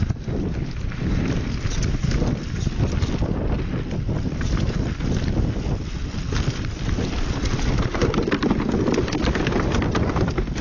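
Wind rushing over the camera microphone of a mountain bike descending a rocky dirt trail, with steady rattling and clacking as the bike rides over stones and bumps.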